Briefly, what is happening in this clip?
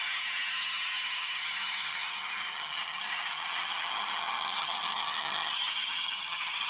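Model diesel locomotive's DCC sound decoder playing a diesel engine sound through a small onboard speaker, with the rattle of the model's wheels and mechanism on the track.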